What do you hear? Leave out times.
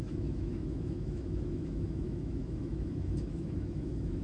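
Steady low roar inside the cabin of a Boeing 737-800 in flight: engine and airflow noise heard from a window seat near the rear.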